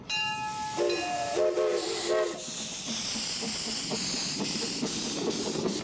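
Miniature steam locomotive's steam whistle blowing several blasts, then a loud hiss of escaping steam for about three seconds. The whistle and the hiss together are too noisy for a small child riding in the car.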